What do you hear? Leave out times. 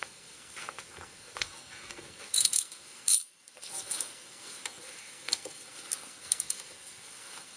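Scattered light metallic clicks and taps as the scooter's oil filter cover is fitted back under the engine and its bolts are turned with a small socket ratchet.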